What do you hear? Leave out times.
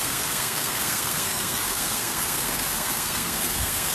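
Steady rainfall, an even hiss that holds unchanged throughout.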